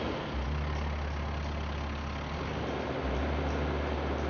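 Case IH compact tractor's engine running with a low, steady drone that shifts slightly about half a second in and again a little after three seconds.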